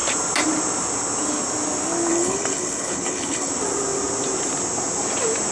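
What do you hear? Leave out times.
Insects chirring in a steady high drone.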